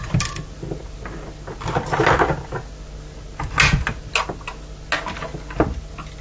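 Handling clicks, knocks and rustles as a small programmer adapter board and its ribbon cable are unplugged from a laptop motherboard and set down, with a short rustle about one and a half seconds in and the sharpest click about three and a half seconds in.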